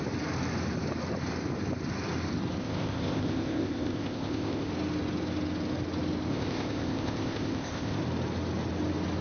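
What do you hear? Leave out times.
New Holland combine harvester running steadily under load, its engine and threshing machinery making one dense, continuous sound while it works the wheat.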